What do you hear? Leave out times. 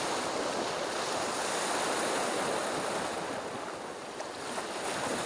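Black Sea surf.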